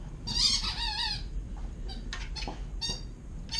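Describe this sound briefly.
Purple plush hedgehog squeaky toy squeaked over and over as an Alaskan Malamute chews it.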